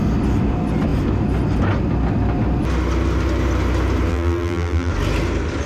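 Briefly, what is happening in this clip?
Diesel farm machinery running: the tractor and loader working a vertical feed mixer wagon as silage is loaded and fed out. A steady low engine hum that changes abruptly in pitch and loudness several times.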